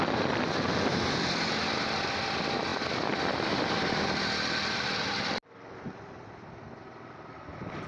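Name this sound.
wind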